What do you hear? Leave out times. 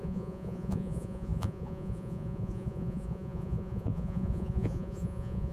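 Steady drone of a jet airliner's engines and cabin, with a constant humming tone.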